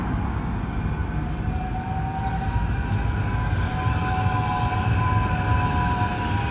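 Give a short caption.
Electric tram running on street tracks.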